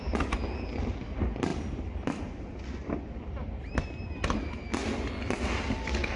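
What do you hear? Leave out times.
Aerial fireworks display: a continuous run of sharp bangs and crackling bursts over a deep rolling rumble, with a few high whistling tones from rising shells.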